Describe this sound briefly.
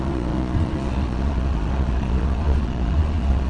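Tokyo Metro Marunouchi Line 2000-series subway train running.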